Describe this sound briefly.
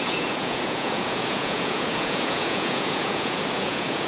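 Steady hiss of outdoor forest ambience.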